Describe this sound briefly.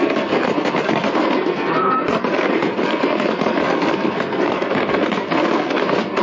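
Fireworks show.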